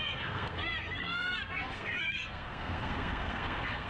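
Several high-pitched voices shouting during play on a soccer field, in three outbursts in the first two and a half seconds, over a steady rumble of wind on the microphone.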